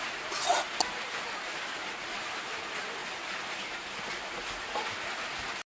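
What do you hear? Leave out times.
Steady, even hiss of rain.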